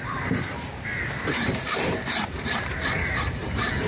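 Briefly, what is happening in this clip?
A knife scrapes scales off a fish on a wooden block in a run of short rasping strokes.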